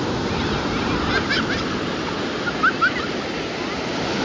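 Sea waves breaking and washing up over a sandy beach, a steady rushing surf.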